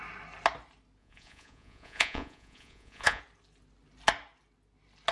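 Large metal spoon stirring a thick mix of cooked rice, spinach and chicken in a pot. It knocks sharply against the pot about once a second, five knocks, with soft stirring sounds of the food between.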